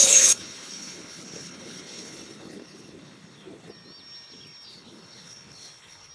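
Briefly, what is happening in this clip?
Electric ducted-fan model jet whining at a high, steady pitch that steps up as the throttle opens.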